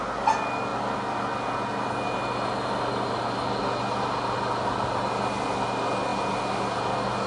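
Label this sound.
milling machine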